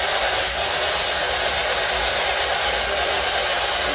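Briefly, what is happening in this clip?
Spirit box static: a steady, loud hiss of radio noise.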